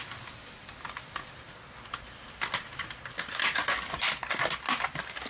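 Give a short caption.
Plastic packaging of a set of new sintered brake pads being handled and pulled open.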